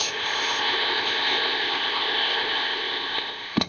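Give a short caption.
Sailor R501 2182 kHz watchkeeping receiver's loudspeaker giving a steady hiss of static on an empty channel.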